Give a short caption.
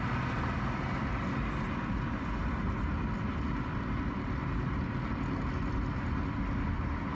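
Steady road noise heard from inside a moving car: tyres on pavement and the engine running at an even cruising speed.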